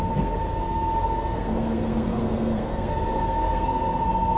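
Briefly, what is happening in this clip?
Singapore MRT train running through a tunnel, heard from inside the car: a steady rumble of wheels on rail.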